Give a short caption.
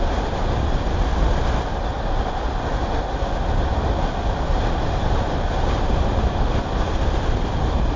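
Car being driven at a steady pace: continuous low rumble of road and engine with a hiss of tyres and wind, no sudden sounds.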